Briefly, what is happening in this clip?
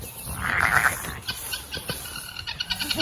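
Sheep bleating: a ewe and her young lambs calling.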